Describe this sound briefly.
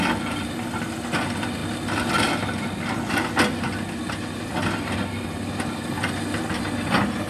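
CAT 320D excavator's six-cylinder diesel engine running steadily under work, with frequent irregular knocks and cracks as the bucket works through felled trees and branches.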